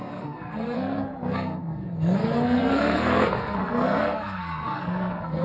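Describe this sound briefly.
A sedan doing donuts.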